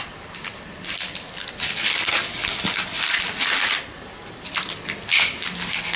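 A metal knife prying at sticky pieces of Turkish delight in a thin plastic tray wrapped in cellophane: irregular crinkling of the plastic and wrap, with small scrapes and clicks. The sounds come in short clusters with quiet gaps between them.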